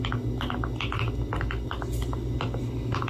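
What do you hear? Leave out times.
Continuous typing on a GMMK Pro mechanical keyboard with lubed and filmed Banana Split linear switches, Durock V2 stabilizers, ePBT ABS keycaps and an aluminium plate with Poron foam: a fast, uneven stream of keystroke clacks. A steady low hum sits underneath.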